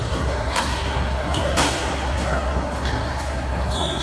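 Badminton rally: two sharp racket hits on the shuttlecock about a second apart. Several short, high squeaks from shoes on the court floor are heard over a steady low hum in the hall.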